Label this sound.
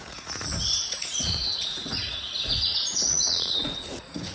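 birds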